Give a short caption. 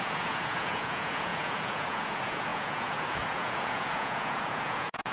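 Steady roar of jet aircraft noise across an airport, with no distinct events.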